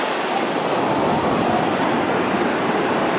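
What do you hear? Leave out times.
Small waves breaking and washing up a sandy beach, a steady rush of surf and foam.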